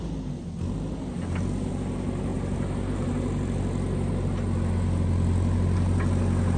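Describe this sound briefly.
JCB backhoe loader's diesel engine running steadily with a low hum.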